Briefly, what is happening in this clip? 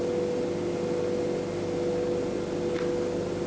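A steady hum of two tones over a soft hiss.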